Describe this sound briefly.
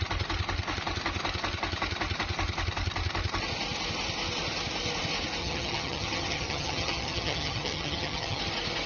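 Band sawmill's engine running steadily.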